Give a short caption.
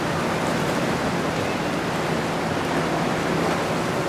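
Steady rush of water and wind with a faint low hum underneath.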